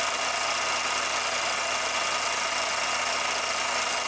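A 16mm film projector running: a steady mechanical whirr with a thin, even high tone over it.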